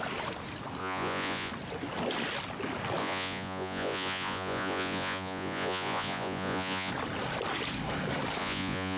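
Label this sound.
footsteps in water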